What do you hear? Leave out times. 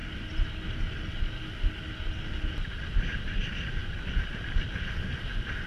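Mountain bike being ridden, heard from an onboard camera: steady wind rush on the microphone and rolling rumble with frequent small jolts from the ground, under a steady high whir.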